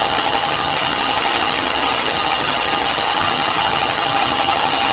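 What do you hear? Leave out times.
Electric air blower running steadily: an even rush of air with a steady high whine.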